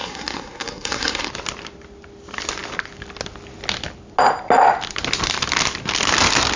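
Plastic zip-top bag crinkling and rustling as marinade is poured in over a pork loin and the bag is handled. Two short, louder sharp crackles come about four and a half seconds in, and the rustling is denser near the end.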